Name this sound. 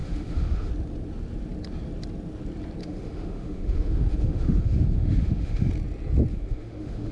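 bicycle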